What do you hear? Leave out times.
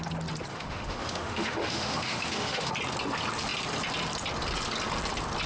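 Panko-breaded cream cheese sticks deep-frying in a pot of hot oil.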